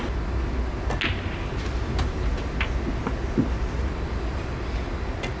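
Sharp clicks of snooker balls: the cue tip striking the cue ball and balls knocking together, about half a dozen separate clicks. Under them is the low steady hum of a hushed arena.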